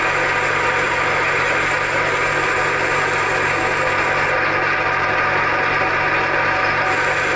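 Metal lathe running steadily while a boring bar cuts a mild steel gear blank: a steady hum with several held tones. A thin hiss above it drops away about halfway through and comes back shortly before the end.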